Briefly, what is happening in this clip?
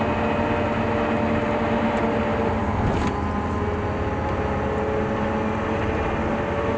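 Car engine and road noise heard from inside the cabin while driving.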